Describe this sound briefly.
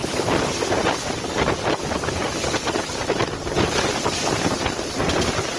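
Boat running at speed over open water.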